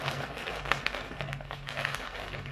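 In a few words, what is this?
plastic bag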